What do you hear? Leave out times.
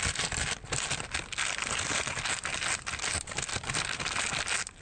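Plastic bags of oyster mushroom baglogs crinkling and rustling while the substrate surfaces are scraped clean of blackened, dried parts; near-continuous, with a few short pauses.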